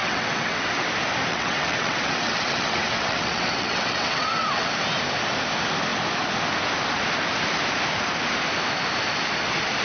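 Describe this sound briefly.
Surf breaking and washing up onto a sandy beach: a steady, even rush of waves.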